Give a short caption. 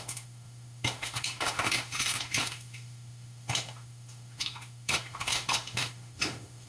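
Popcorn kernels popping in hot oil in a covered pot, sharp irregular pops under a glass lid.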